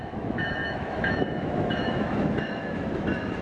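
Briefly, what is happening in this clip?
NJ Transit commuter train of multilevel coaches, hauled by an ALP-46A electric locomotive, rolling past as it pulls into the station. The wheels rumble and clack steadily over the rails.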